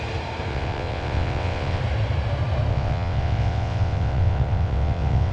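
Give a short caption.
Airbus A330neo's Rolls-Royce Trent 7000 turbofans at takeoff power during the takeoff roll.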